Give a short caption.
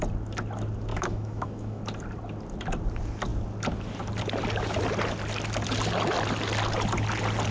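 Kayak paddling on a calm lake: scattered paddle splashes, drips and water lapping against the hull.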